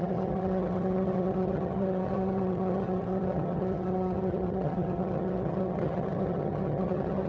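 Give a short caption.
Electric motor and propeller of a GoDiscover flying wing running at a steady pitch under wind rush.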